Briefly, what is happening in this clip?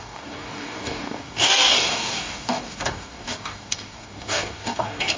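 Light metallic clicks and clinks of a brake pad and its stamped hardware clip being worked into a rear caliper bracket by hand, the pad binding against the clip.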